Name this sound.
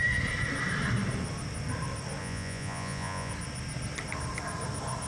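horse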